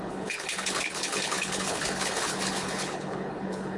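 Blender shaker bottle being shaken, its whisk ball rattling in fast clicks against the plastic through the water and carbohydrate powder. It starts about half a second in and stops about three seconds in.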